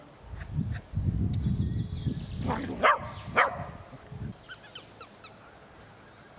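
Small dogs play-fighting: a low rumbling noise for several seconds, broken by two sharp barks about three seconds in, then a few faint short clicks.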